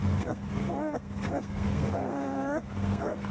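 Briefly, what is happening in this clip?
Very young rough collie puppies squeaking and whining: a run of short, high rising and falling whimpers.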